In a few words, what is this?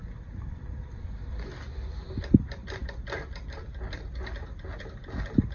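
sewing machine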